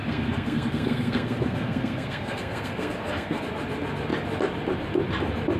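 A red crayon scribbling rapidly back and forth on paper while colouring in, a quick rhythmic scratching, with three sharper clicks near the end.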